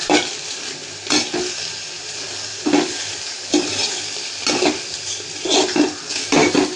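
A spoon scraping and stirring soft boiled pumpkin-peel pieces in a metal pot, in uneven strokes about once a second, over a low steady sizzle as the last of the water cooks off.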